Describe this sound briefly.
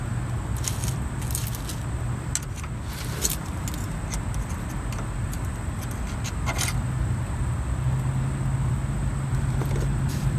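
A few short metal clicks and scrapes as a screwdriver works the nut retainer off the front wheel spindle nut of a 1963 Mercury Monterey drum-brake hub, over a steady low hum.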